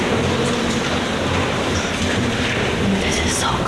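Low, indistinct murmur of people's voices, with no clear words.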